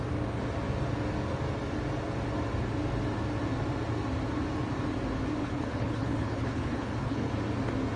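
A machine running with a steady low hum under an even rushing noise.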